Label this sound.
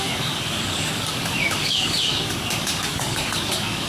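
bird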